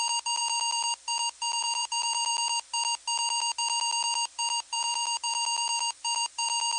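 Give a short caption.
A steady, high-pitched test tone of the kind recorded at the head of a videotape for level line-up, cut by many brief dropouts.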